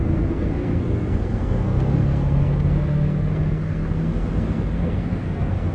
Berlin: Vermessungspunkt Maybachufer / Bürknerstraße - Klangvermessung Kreuzkölln ::: 29.12.2010 ::: 16:29